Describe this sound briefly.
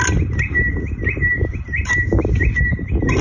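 Bricklaying with a small trowel: irregular sharp clicks, knocks and scrapes of steel on brick and mortar as bricks are set on the wall and tapped down.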